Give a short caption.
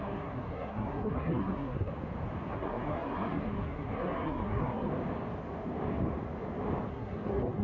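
Low, steady rumble of a steel railroad swing bridge's drive machinery turning the span closed, with wind gusting on the microphone.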